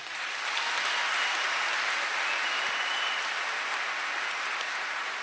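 Large audience applauding, swelling up within the first half second and then holding steady.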